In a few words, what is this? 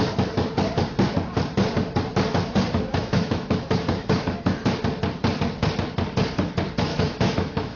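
drums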